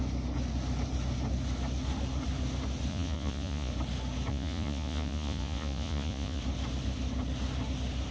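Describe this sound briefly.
Borewell drilling rig's engine running with a steady low drone, while water gushes and sprays out of the newly drilled borehole under strong pressure with a continuous hiss and splash.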